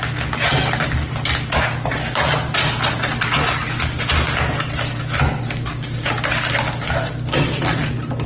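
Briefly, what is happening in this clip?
Cardboard being folded and pressed around the jaws of a metal bench vise, with irregular rustling, scraping and small knocks.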